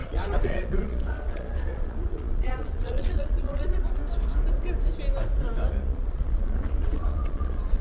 berlin, holocaust monument - unusual acoustics
The Memorial to the Murdered Jews of Europe in Berlin is in many ways an interesting site, with an unusual acoustics when you go inside.